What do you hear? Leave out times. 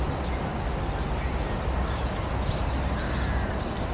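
Steady wind rumble on the microphone outdoors.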